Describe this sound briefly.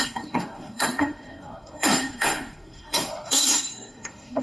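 A metal spoon clinking and knocking against a small stainless steel pan while dried fenugreek leaves are stirred and roasted in it: a string of sharp separate clicks.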